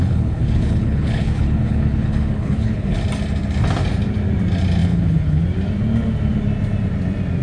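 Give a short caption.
Bus diesel engine heard from inside the passenger saloon, its note rising and dropping several times as the bus pulls along through traffic, with light rattles from the body.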